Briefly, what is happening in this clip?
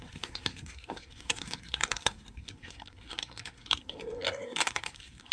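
Turkish Angora kittens crunching dry kibble from a shared plate: many quick, irregular crunches and chewing clicks, with three brief squeaks scattered among them.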